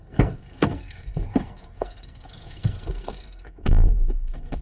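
A Mercedes van's driver door is unlatched and opened, with clicks and rattles of the handle and latch as the driver climbs in. About four seconds in, the door is pulled shut with one loud thump.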